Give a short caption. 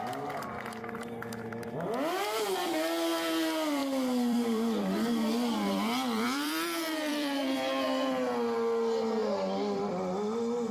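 Sport motorcycle engine revving hard.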